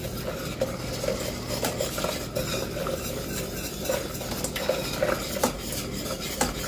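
Metal whisk stirring a thin sauce in a stainless steel saucepan, with light irregular clinks of the whisk against the pan, as cornstarch slurry is whisked in to thicken it.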